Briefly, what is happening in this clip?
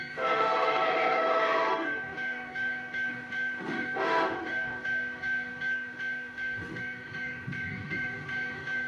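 Amtrak Cascades train's Siemens Charger locomotive sounding its horn: a long blast, a short one.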